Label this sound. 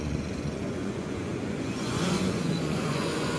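drone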